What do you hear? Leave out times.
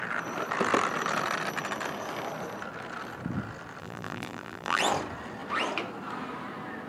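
Traxxas funny car RC drag car running past on asphalt: a swell of motor and tyre noise.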